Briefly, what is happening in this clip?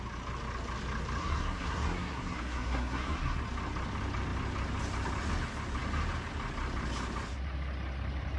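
Shaktiman (MAN 415) military truck's diesel engine running with a steady low rumble.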